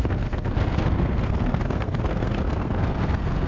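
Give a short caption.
Ford Ranger Raptor pickup driving up a gravel mountain track.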